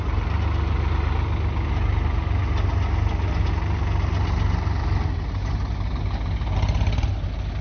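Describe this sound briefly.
Diesel farm tractor engine running steadily while pulling a trolley loaded with soil over rough ground.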